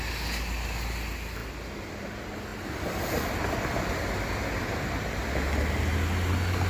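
Street traffic at an intersection, cars passing, with wind rumbling on the microphone. It grows loudest about five and a half seconds in as a vehicle goes by.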